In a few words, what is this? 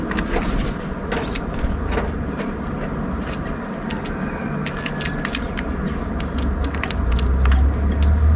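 blue jay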